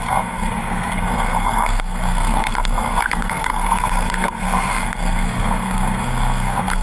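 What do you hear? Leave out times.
Polaris RZR 800 side-by-side's engine heard on board while driving down a snowy track, its pitch stepping up and down with the throttle. Rattles and short knocks from the vehicle body run through it.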